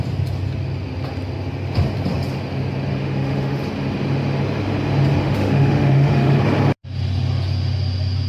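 Vehicle engine running steadily with road traffic noise that swells, then drops out for an instant about six and a half seconds in before the engine hum carries on.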